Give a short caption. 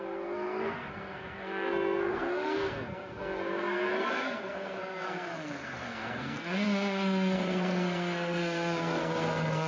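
Rally hatchbacks, a Renault Clio and later a Peugeot 206, driven flat out past the microphone, their engines revving high and dropping with each gear change.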